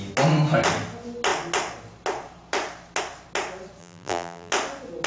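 Chalk on a chalkboard while a line of handwriting is written: a sharp tap of the chalk on the board about twice a second, each stroke trailing off briefly.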